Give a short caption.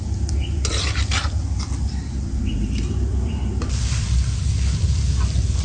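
Hot oil sizzling in a wok as battered fried eggs are scooped out with a metal spatula, with sharp clicks and scrapes of the spatula against the pan.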